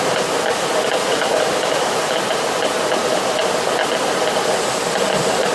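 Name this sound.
fireworks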